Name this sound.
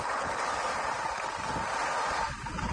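wind, skis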